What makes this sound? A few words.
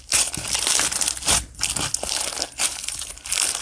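slime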